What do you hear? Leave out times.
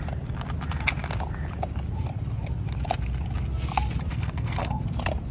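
Dog eating dry kibble from a plastic bowl: irregular crisp crunches and clicks of chewing, over a steady low rumble.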